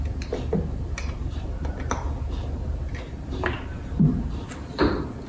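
Scattered light clicks and ticks from a small metal lathe being handled before a threading cut, with one sharper click about three and a half seconds in, over a low steady hum.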